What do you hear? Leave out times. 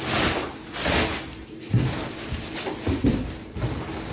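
Clear plastic wrapping rustling and crinkling in irregular bursts as it is handled and pushed into a cardboard box.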